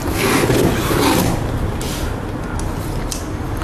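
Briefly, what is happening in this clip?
A cardboard shipping box being handled and its packing tape slit with scissors.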